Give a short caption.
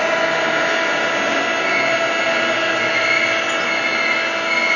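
Tokyo Metro 8000 series subway car with Mitsubishi armature-chopper control, heard from inside the car above the chopper unit: a steady electrical whine of several fixed tones over running noise, slowly getting quieter.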